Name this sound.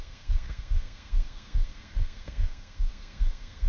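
fishing reel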